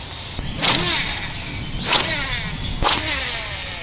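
Steady high-pitched drone of insects, crickets or cicadas, chirring without pause. Three short sharp sounds stand out over it, about a second apart.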